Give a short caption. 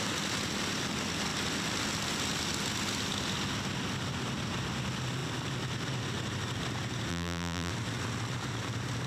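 Rolls-Royce Merlin piston aero engines of a WWII propeller warbird running on the ground during a taxi run.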